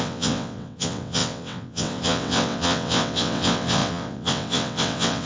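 Hammer striking the end of a galvanized sheet-metal drive cleat, folding it shut over a rectangular duct joint. A quick, even run of sharp strikes, about three a second, with a brief pause about four seconds in.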